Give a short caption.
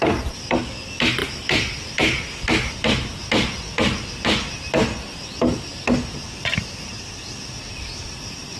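Nails being hammered into round wooden poles.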